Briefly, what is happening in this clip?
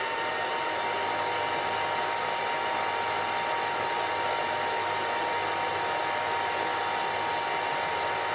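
Steady white noise played for sleep and relaxation.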